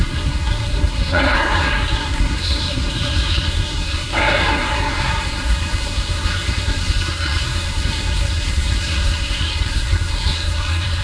stereofeldaufnahmen im september 07 mittags
project: klang raum garten/ sound in public spaces - in & outdoor nearfield recordings